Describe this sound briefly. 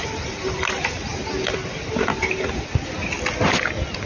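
Roasted chicken being torn apart by hand and chewed, with irregular sharp crunches and cracks.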